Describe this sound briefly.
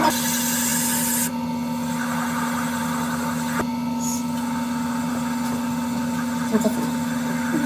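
Electric potter's wheel humming steadily while a metal trimming tool scrapes thin shavings off a white porcelain sake cup spinning upside down on a clay chuck.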